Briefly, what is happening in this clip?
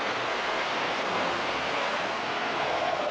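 Steady rush of running water in an indoor water-park hall, from water streaming down open water slides and feeding the pools.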